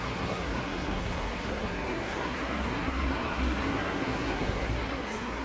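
Steady road traffic noise, with a low rumble that swells about halfway through.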